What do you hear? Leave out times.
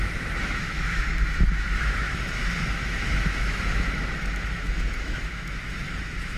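Wind buffeting a GoPro camera's microphone while riding downhill, with snow hissing and scraping under the rider's edges.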